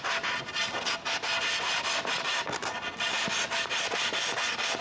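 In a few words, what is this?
sandpaper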